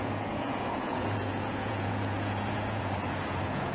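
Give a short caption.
Diesel fire trucks driving past without sirens.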